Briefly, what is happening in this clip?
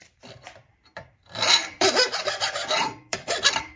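A metal file rasping on the flattened end of a steel EMT conduit piece, deburring it. A few short strokes come first.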